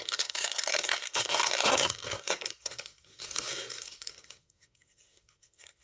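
A trading card pack's wrapper being torn open and crinkled for the first three seconds or so, followed by softer rustling that dies away to near silence about two seconds before the end.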